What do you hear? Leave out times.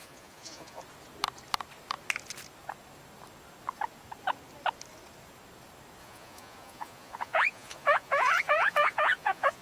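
Guinea pig squeaking: scattered short squeaks.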